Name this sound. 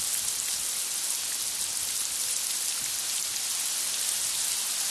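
rain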